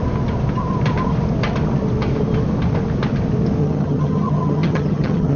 lemmer, vuurtorenweg: marina - the city, the country & me: marina
wind blows through sailboat masts and riggings
the city, the country & me: june 21, 2011